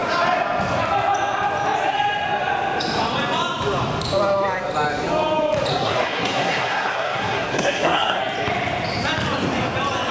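Basketball bouncing on an indoor court floor as it is dribbled, echoing in a large sports hall, with players' voices calling out throughout.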